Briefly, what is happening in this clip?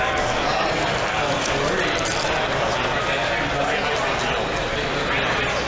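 Steady crowd chatter in a large hall, with the crinkle of foil card-pack wrappers being handled and torn open.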